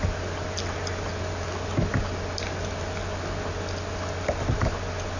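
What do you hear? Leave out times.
Steady low electrical hum with scattered soft clicks and knocks.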